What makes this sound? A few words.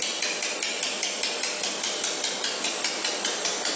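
laser welder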